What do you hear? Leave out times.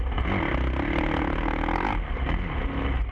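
Dirt bike engine heard from the rider's own bike, revving up and down repeatedly as it is ridden over a rough trail, with wind rumble on the microphone.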